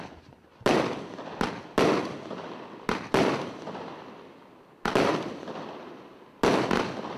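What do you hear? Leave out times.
A 114-shot category 3 firework cake with 25 and 30 mm tubes firing shot after shot.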